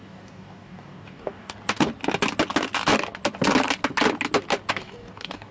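Plastic washbasins cracking and splitting under a car tyre: a dense run of sharp cracks and snaps starting a little under two seconds in and thinning out near the end, over a low steady hum from the car.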